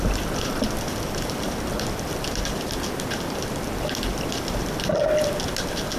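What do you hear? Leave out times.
Underwater ambience recorded by a camera in its housing: a steady hiss with dense faint crackling.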